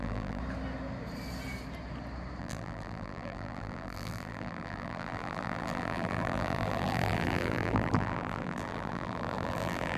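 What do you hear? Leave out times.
Road traffic passing close by: several vehicles, trucks among them, go past one after another, each swelling and fading away.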